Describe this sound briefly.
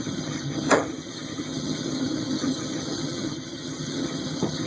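MSR Whisperlite liquid-fuel stove burning isopropyl alcohol through its drilled-out kerosene jet: a steady, even low rushing from the burner.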